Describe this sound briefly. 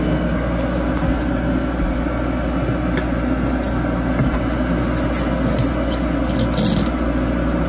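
A steady low machine hum, with a few short scrapes and rustles as a plastic in-duct air purifier housing is pressed and shifted against the duct by hand.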